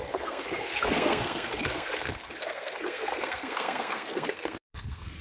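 Water sloshing and splashing with irregular footfalls as people wade along a shallow river edge. It cuts out briefly about four and a half seconds in, giving way to a low rumble of wind on the microphone.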